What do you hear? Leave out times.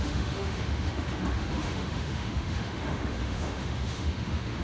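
Union Pacific GE AC45CCTE (GEVO) locomotive's K5HL five-chime air horn blowing a crossing signal.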